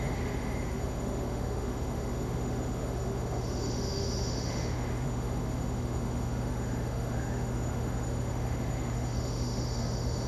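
A bird singing outside the window: a high, roughly one-second trill repeated about every five seconds, over a steady low room hum.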